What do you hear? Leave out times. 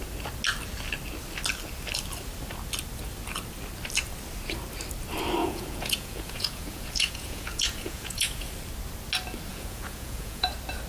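Close-miked eating of a bossam meal of boiled pork, kimchi and salad: chewing and crunching.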